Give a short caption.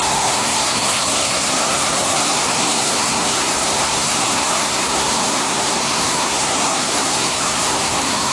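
Heavy downpour hissing steadily.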